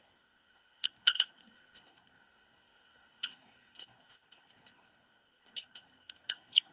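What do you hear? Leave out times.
Irregular small clicks and sticky crackles from gloved fingers pressing and smooshing glue-and-sawdust putty into a metal belt buckle blank, some single, some in quick clusters, over a faint low hum.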